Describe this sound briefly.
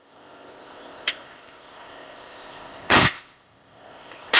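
APS Shark CO2 gas-blowback airsoft pistol firing around twenty sharp shots, one at a time at uneven intervals, with a few quick pairs.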